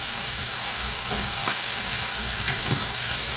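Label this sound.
frying food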